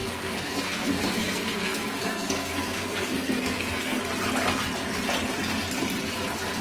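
Water from a shower running steadily into a bathtub, spraying and splashing on the tub floor.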